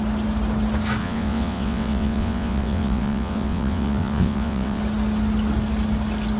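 Fishing boat's engine running with a steady hum, over a low rush of wind and water.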